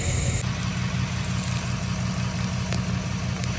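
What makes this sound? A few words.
car engine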